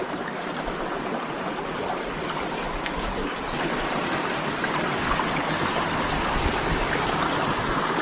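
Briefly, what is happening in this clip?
A river running steadily, an even rush of flowing water, with a few short dull thumps.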